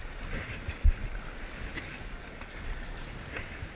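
River water rushing around an inflatable raft, with wind buffeting the microphone. A sharp low thump about a second in.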